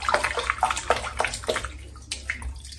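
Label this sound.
water splashing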